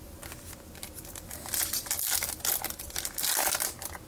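Foil trading-card pack wrapper crinkling and tearing as the pack is opened, in several short rustles. The loudest rustle comes about three and a half seconds in.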